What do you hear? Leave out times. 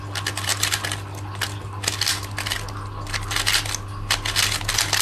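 A plastic 3x3 speed cube turned rapidly through a solve: bursts of fast clicking and clacking turns with brief pauses between them.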